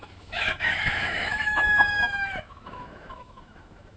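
A rooster crowing once: a single call lasting about two seconds, starting about half a second in.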